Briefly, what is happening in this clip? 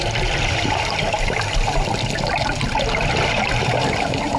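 Underwater sound heard through a camera housing: scuba regulator breathing.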